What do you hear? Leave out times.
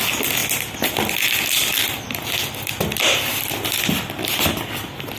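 Cardboard tablet box and its plastic packaging being handled.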